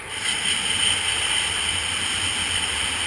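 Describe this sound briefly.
Wind rushing over a helmet-mounted GoPro as a skydiver descends under an open parachute canopy, dying away as the canopy slows for landing.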